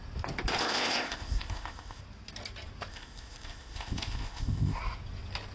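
HP LaserJet Pro MFP M125 printer's plastic casing being pried open with a screwdriver: a loud crackling snap about half a second in, then scattered clicks and light knocks of plastic against metal.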